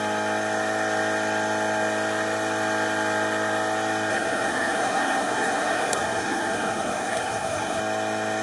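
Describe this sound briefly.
Small outboard motor driving an inflatable boat, running at a steady speed with an even, unchanging pitch.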